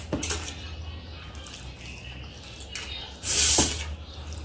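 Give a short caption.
A person slurping noodles off chopsticks and chewing, with wet mouth noises.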